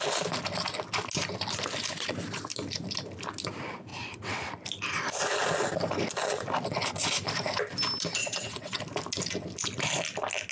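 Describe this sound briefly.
Close-miked eating: spicy black instant noodles slurped in several loud bursts, with steady chewing and small wet mouth clicks between them.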